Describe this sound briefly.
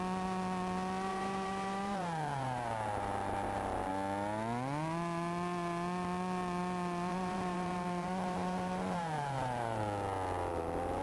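Sachs Dolmar 120 Super two-stroke chainsaw running: it starts near idle.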